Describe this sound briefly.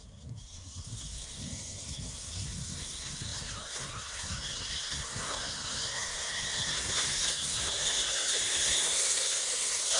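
Motors and gears of an RC Clod Buster monster truck whining as it drives through mud.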